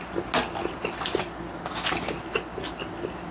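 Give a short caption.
Eating at the table: scattered clicks of chopsticks against plastic takeout trays.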